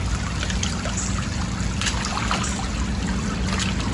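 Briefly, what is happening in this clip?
Steady trickle and splash of water falling from an inflatable whale pool's hose-fed spout into the pool water.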